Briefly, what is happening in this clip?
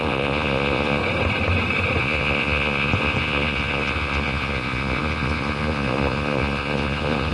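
Steady rolling rumble and hum of a model train running along its track, heard from a car riding in the train through an action camera's waterproof case: wheels on the rails and the locomotive's motor, even and unbroken.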